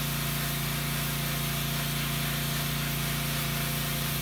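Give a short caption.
Pressure washer running steadily, with a low hum under the hiss of its high-pressure jet spraying onto the concrete, without a break.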